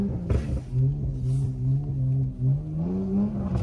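Car engine revving: its pitch holds steady, climbs a little over halfway through, then drops again near the end.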